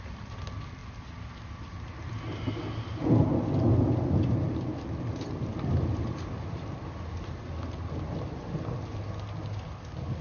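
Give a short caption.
Thunder with steady light rain and scattered raindrop taps.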